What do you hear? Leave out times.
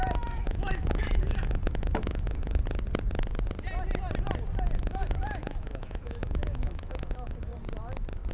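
Field hockey match ambience: players' scattered shouts across the pitch over a steady low rumble.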